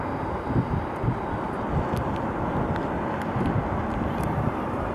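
Steady outdoor rumble of distant road traffic, with wind buffeting the camera's microphone in irregular low gusts.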